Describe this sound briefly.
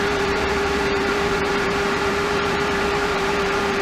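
Hayward Super Pump VS variable-speed pool pump running steadily at its maximum speed, 3,450 RPM: an even hum with one held tone over a rushing noise.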